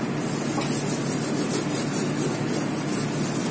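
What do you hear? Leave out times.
Steady scrubbing and rubbing of a soapy stainless steel basin by a gloved hand, with a couple of light knocks along the way.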